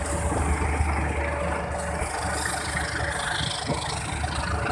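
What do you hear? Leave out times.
Passenger train carriages rolling steadily past a level crossing, steel wheels running on the rails with scattered faint knocks, over a low steady engine hum from motorcycles idling at the crossing.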